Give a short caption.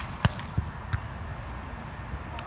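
A volleyball being struck by hand over and over: a series of sharp slaps, about nine, at irregular intervals.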